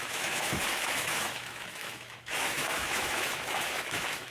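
Clear plastic bag crinkling as it is handled and turned over in the hands, in two long stretches with a brief pause about two and a half seconds in.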